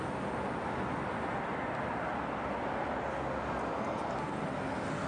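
Thames river cruise boat under way: its engine runs with a steady drone, mixed with rushing air and water noise on the open deck.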